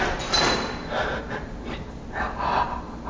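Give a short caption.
A person breathing hard, with irregular short breaths and gasps.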